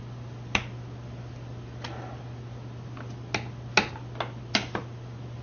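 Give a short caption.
Metal spatula and plastic fish cake mould knocking and scraping on a plastic cutting board.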